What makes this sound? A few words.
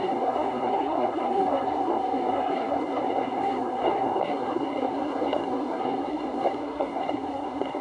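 electric motor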